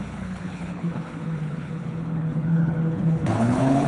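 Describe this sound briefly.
Sports-car engines accelerating past one after another, the engine note rising and falling as they rev up and change gear.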